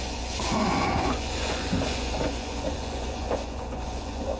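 Soldering iron tinning a copper battery terminal lug: faint hissing of the flux under the hot tip, loudest briefly about a second in, with a few faint clicks.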